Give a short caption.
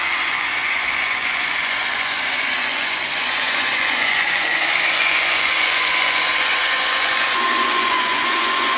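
Sawmill trolley saw running and cutting wood: a loud, dense machine noise with a steady whine that wavers slightly.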